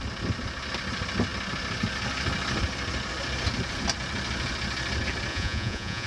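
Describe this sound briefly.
A roller starter spins the rear wheel of a sprint motorcycle and turns its engine over steadily without it firing. The bike is being turned to get oil round the engine, and a lack of spark keeps it from starting.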